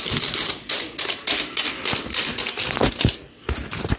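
Plastic instant-noodle packet crinkling as it is handled: a quick, irregular run of clicks and crackles that dies down about three seconds in.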